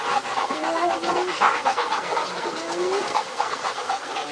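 Dog panting rapidly, in quick even breaths, with two short steady-pitched calls about two seconds apart.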